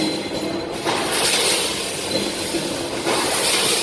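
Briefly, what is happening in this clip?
Microwave popcorn packaging machine running in steady cycles.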